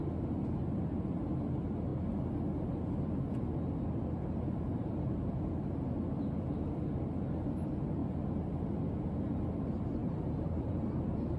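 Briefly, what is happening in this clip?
Steady cabin noise of a Boeing 737-700 in cruise: a constant low rush of airflow and CFM56-7B engine noise, unchanging throughout.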